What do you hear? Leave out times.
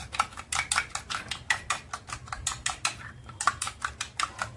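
A utensil beating a raw egg in a bowl.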